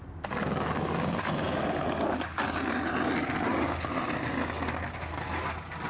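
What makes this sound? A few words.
skateboard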